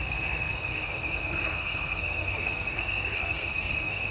桃米巷, 桃米里 - Frogs sound
Ecological pool, Frogs chirping
Zoom H2n MS+XY
Puli Township, 桃米巷16號